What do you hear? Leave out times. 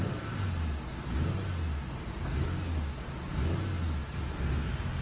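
Turbocharged Nissan SR20 2.2-litre stroker with a Garrett GTX3582R Gen II turbo making a dyno pull: it runs unevenly at low revs.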